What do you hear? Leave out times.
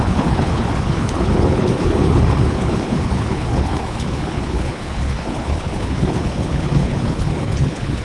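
Two long rumbles of thunder.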